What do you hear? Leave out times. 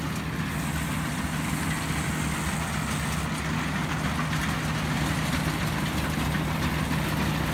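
Rice combine harvester with a Hino 195 turbo diesel engine running steadily under load.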